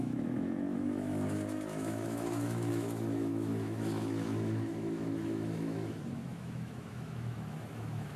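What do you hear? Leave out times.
A Tobu 8000-series two-car electric train running by.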